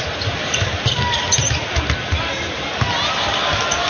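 A basketball being dribbled on a hardwood court, a series of short, irregular low thumps, over the steady murmur of an arena crowd.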